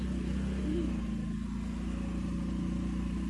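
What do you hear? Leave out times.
Quad bike engine running at a steady speed as it is ridden.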